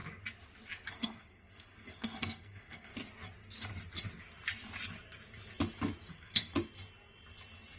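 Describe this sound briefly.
Terry towel being pressed and tucked into an aluminium pressure cooker: cloth rustling, with scattered light knocks and clinks against the metal pot.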